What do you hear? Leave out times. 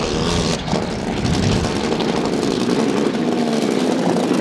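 Rally car engines accelerating hard and shifting gears as several cars in turn drive a gravel stage, among them a BMW 3 Series (E30) and a Mitsubishi Lancer Evolution. Engine pitch climbs and drops again and again.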